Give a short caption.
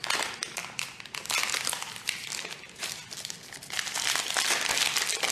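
Thin clear plastic bag crinkling and crackling continuously as hands pull and crumple it off a small speed cube.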